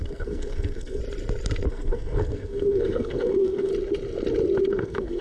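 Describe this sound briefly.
Muffled underwater water noise with gurgling and bubbles, picked up by a submerged camera.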